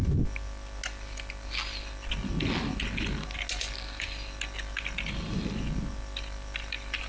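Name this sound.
keyboard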